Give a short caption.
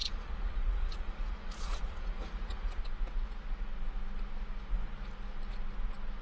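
Steady low hum inside a car's cabin, as of the engine idling, with a few faint clicks of chewing.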